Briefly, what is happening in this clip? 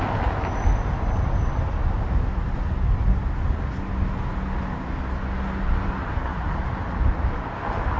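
Steady traffic noise with a heavy low rumble.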